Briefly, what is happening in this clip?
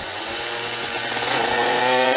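Tuned Simson S51 moped's 85 cc reed-valve two-stroke engine (RH 85 cylinder with a Tassinari VForce3 reed block) accelerating hard under load. It rises in pitch again and again.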